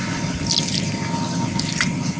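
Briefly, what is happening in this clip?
Water dripping and trickling in scattered drops from a handful of broken rice, squeezed and lifted by hand, back into a steel bowl of rinse water.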